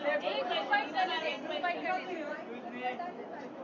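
Indistinct chatter: several people talking over one another in a large room, with no single clear voice.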